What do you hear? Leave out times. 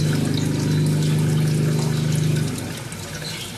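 Water running and trickling steadily with small drips.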